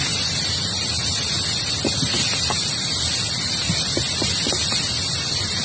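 Machete blade shaving and scraping a stick into kindling, a few soft irregular scrapes and taps, over a steady high-pitched hiss.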